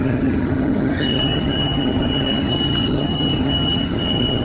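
Sydney Trains electric train running with a steady low rumble. From about a second in, a high thin tone sounds in short repeated pulses over it.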